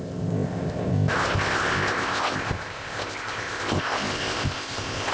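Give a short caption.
Chicken pieces sizzling in a wok in a fish-sauce glaze, with a silicone spatula scraping the pan and turning them.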